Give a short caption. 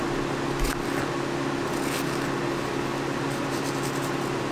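Steady machine hum of kitchen equipment, like a fan or cooling unit, with a few scattered light clicks of a knife meeting a plastic cutting board as strawberries are sliced.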